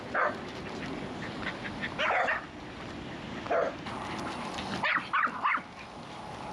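Dog barking: about seven short barks at irregular intervals, the last three in quick succession.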